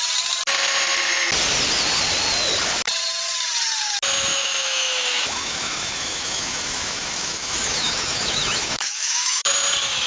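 Angle grinder grinding a 5160 leaf-spring steel knife blade, the abrasive disc hissing against the steel. The motor's whine sags in pitch under load and recovers. The sound breaks off and starts again abruptly several times.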